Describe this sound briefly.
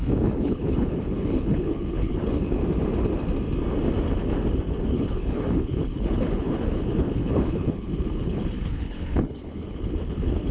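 Enduro dirt bike's engine running while it is ridden over rough moorland, heard under a heavy, steady low rumble.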